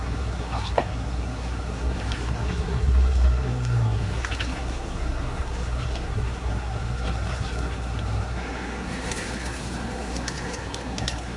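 A ladle scooping and pouring hot soup broth into a bowl, with liquid splashing and small clinks of the ladle, over a low steady hum.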